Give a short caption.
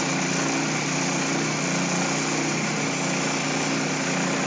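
Woodland Mills HM126 portable bandsaw mill sawing through a black walnut log: its small gas engine runs steadily under load while the band blade cuts, with a steady high whine over the engine.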